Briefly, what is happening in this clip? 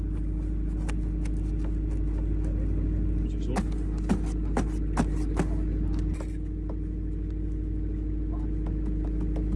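Angle grinder cutting through a pipe.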